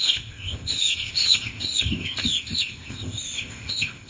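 A brood of young lavender Orpington and Rhode Island Red chicks peeping: many short, high chirps, several a second, overlapping throughout, over a faint steady low hum.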